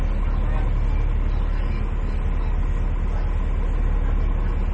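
A boat's engine running steadily: an even, low drone with no change in speed.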